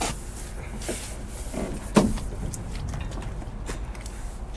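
A few scattered knocks and clunks, the loudest about two seconds in, over a low steady background.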